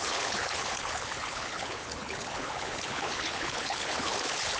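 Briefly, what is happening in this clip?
Small sea waves washing over a pebble shore.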